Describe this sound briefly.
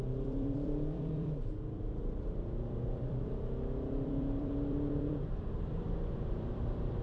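Audi Q2's 2.0 TDI four-cylinder diesel heard from inside the cabin while driving, over steady tyre and road noise.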